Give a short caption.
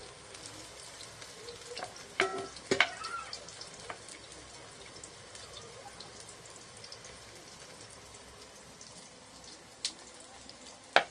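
Peeled eggplant halves frying in hot oil in a pan: a steady sizzle, with a few sharp clicks and knocks scattered through.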